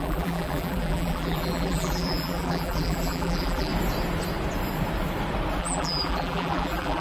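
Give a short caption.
Steam locomotive working a freight train: a steady rumble of exhaust and rolling wagons, with a few short high chirps over it.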